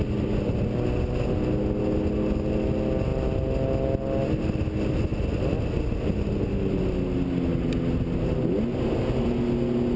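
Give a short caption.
BMW E36 M3's straight-six engine pulling hard on track, its pitch climbing through each gear and dropping sharply at the upshifts.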